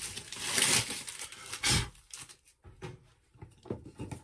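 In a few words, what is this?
scraping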